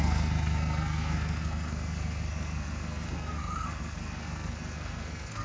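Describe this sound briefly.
Pickup truck engine running as the truck drives up close and pulls to a stop.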